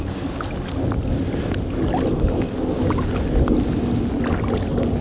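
Kayak paddle strokes in the water, with small splashes and drips off the blades, over a steady low rumble.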